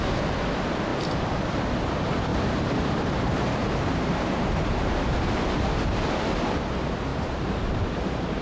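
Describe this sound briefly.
Sea surf washing steadily.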